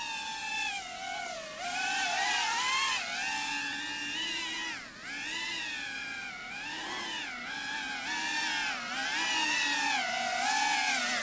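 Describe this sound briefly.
GEPRC Cinelog35 FPV cinewhoop drone's motors and propellers whining, the pitch rising and falling with the throttle.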